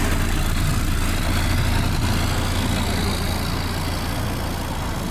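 A World War II jeep's engine running steadily as the jeep drives off, its sound slowly fading.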